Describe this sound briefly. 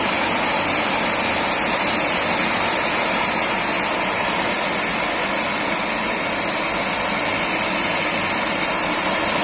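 Ergin ER 4200 automatic carpet washing machine running, its rotating disc brushes scrubbing carpet on the conveyor: a steady mechanical running noise with a constant high hiss.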